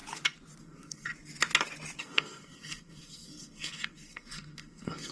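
Light, irregular clicks and taps of plastic and rubber parts handled against the scope body as a kill flash is fitted onto the objective end of a Trijicon ACOG rifle scope.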